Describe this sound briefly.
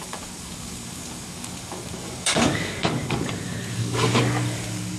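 Oven door and baking sheet being handled.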